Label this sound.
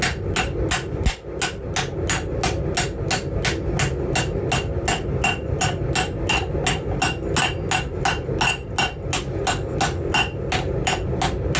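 hammer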